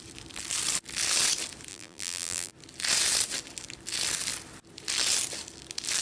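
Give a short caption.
Slime and squishy toys squeezed and kneaded by hand, making a run of crackling, crinkly sounds.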